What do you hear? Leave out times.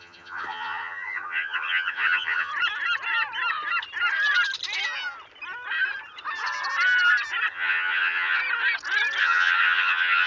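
A flock of birds calling.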